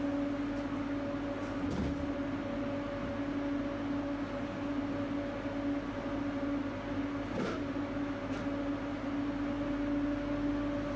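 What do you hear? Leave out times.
A refrigerated truck box's cooling unit running with a steady two-tone hum.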